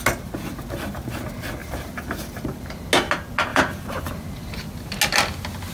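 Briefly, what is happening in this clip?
Small metal parts and a screwdriver clicking and scraping against a PS4's metal shield and heatsink bracket as screws are put back in, with scattered sharp clicks.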